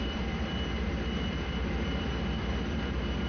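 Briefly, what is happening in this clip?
Barge engine running steadily underway: a constant low drone with a thin, steady high whine above it.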